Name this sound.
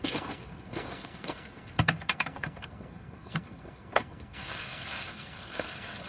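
wood fire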